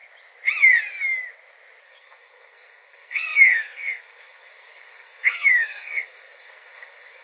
Soundscapes > Nature
A recording of a Common Buzzard and a Blue Tit from a Samsung phone. Edited in Rx11.